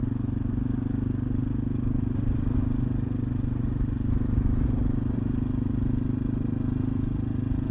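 AJP PR7's single-cylinder engine running steadily at an even cruising speed while the motorcycle is ridden, heard from the rider's seat.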